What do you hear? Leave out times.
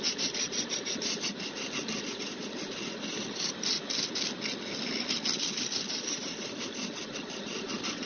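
A wooden workpiece spinning on a running lathe, with a continuous scraping and rasping against the wood and a few brief breaks.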